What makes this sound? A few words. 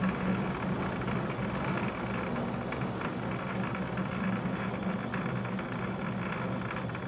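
lathe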